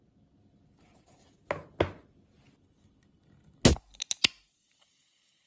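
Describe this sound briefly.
Paper and silicone rustling as a recipe booklet and a silicone mould are handled.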